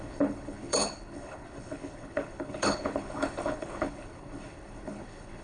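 A metal fork clinking and scraping against a glass bowl while stirring dry crumble ingredients. Irregular light taps, the sharpest about a second in, die away after about four seconds.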